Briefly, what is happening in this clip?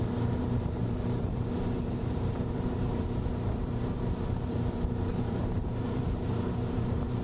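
Speedboat engine running steadily at cruising speed.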